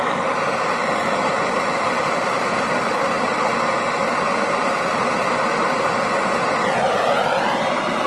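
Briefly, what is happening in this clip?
Handheld propane torch burning with a steady hissing roar as its flame is played on a cast iron part.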